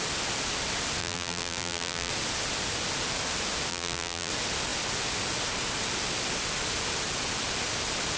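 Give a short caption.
Loud, steady hiss of static spread across all pitches and strongest in the treble, with no speech or other sound through it: the audio of a corrupted recording.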